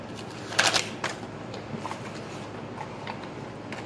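Paper rustling and crinkling as a strip of paper is handled. There is one loud crackle a little under a second in, a smaller one just after, then faint ticks.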